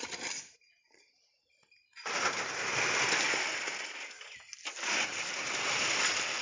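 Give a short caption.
Soil pouring down through a wire-mesh sieve in two long, hissing pours with a short gap between.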